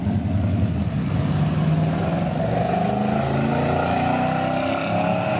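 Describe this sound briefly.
Cars driving past on a street, one engine accelerating hard, its note climbing.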